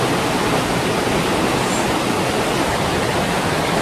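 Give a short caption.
Steady rushing of a stream and small waterfall, an even noise that does not change.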